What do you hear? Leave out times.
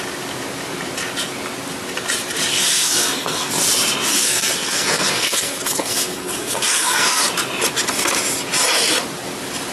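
A sheet of copy paper rustling and scraping as it is handled and folded by hand against a table, in irregular swishes with a few sharp clicks.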